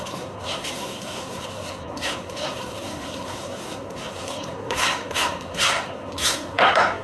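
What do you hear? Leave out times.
Chef's knife blade pressed and dragged over garlic and salt on a plastic chopping board, working it into a paste.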